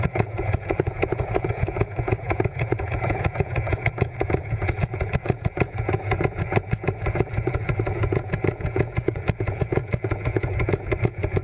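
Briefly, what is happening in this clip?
A motor or engine running steadily with a fast, even pulse and a low hum, heard underwater.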